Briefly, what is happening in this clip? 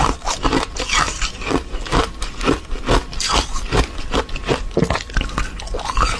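Hard frozen ice being bitten off a block and chewed: a dense, irregular run of crisp crunches and cracks.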